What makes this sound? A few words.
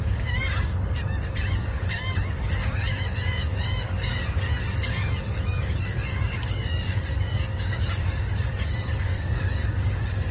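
gull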